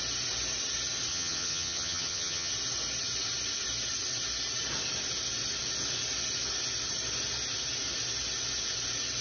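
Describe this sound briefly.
Lampworking bench torch burning steadily, its flame giving a constant loud hiss.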